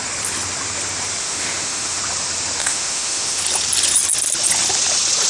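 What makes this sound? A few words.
stream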